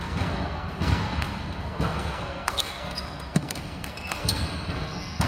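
Badminton rally: sharp racket hits on the shuttlecock and shoes squeaking on the wooden court floor, with low thuds of footfalls, echoing in a large sports hall.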